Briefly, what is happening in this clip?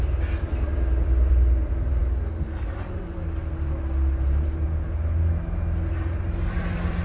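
Vaporetto water bus's diesel engine rumbling steadily as the boat cruises.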